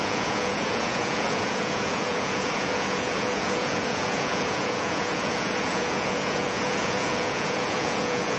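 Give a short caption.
Seed cleaning line running: a steady, loud machine drone with a constant hum, unchanging throughout.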